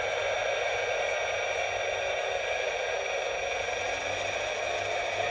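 Wedico CAT 966G II radio-controlled scale-model wheel loader running, a steady mechanical whir and hum that holds at a constant level throughout.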